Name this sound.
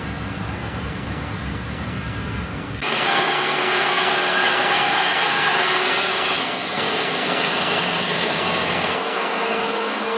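siren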